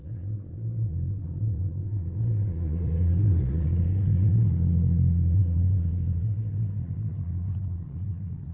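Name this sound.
vehicle engine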